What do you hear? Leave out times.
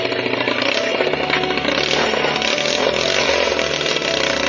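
Small generator engine running loud and steady as it drives the rotor of a homemade helicopter.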